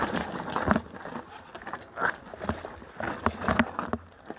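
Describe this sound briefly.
Mountain bike rolling slowly over loose rock and gravel: tyres crunching on stones and the bike rattling, with many sharp knocks.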